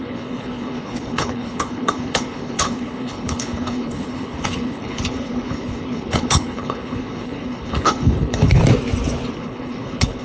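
Small metal clicks and taps from a metal stove leg being poked into the reset-valve hole of an MSR Windburner burner and turned, an attempt to reset its overheat fail-safe and open the release valve. A handful of scattered clicks, with a louder cluster of knocks about seven and a half to eight and a half seconds in; no hiss of gas follows.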